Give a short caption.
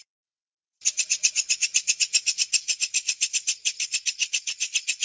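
Walang kecek, a bush cricket or katydid, calling.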